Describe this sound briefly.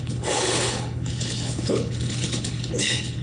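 A man's hard, effortful breaths as he strains through heavy curls.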